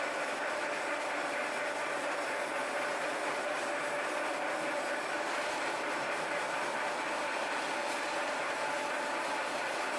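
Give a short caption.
Polypropylene filament extrusion line running: steady, loud machine noise with a constant mid-pitched tone and a fast, even flutter.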